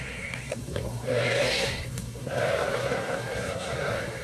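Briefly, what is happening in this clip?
A long drag on a PLUGplay cannabis vape pen.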